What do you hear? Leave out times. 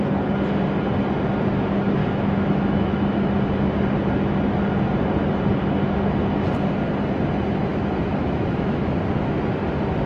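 Steady running noise of a stationary W7 series Shinkansen train's onboard equipment and the station's platform ambience.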